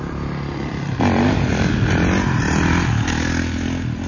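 Dirt bike engine running, getting louder about a second in as it is revved, its pitch swinging up and down.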